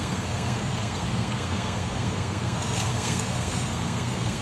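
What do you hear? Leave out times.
Steady low rumble of the Pelni passenger ship KM Gunung Dempo's engines across the harbour water, over an even hiss.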